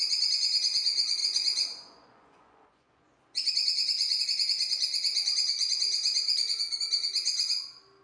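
Cucak cungkok (blue-winged leafbird) singing its harsh 'tembakan' bursts: two long runs of rapidly repeated rasping notes, the first stopping about one and a half seconds in and the second starting after a short pause and lasting about four seconds.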